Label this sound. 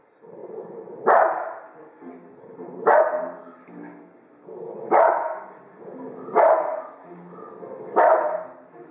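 dog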